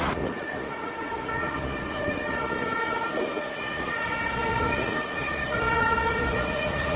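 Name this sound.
fire engine siren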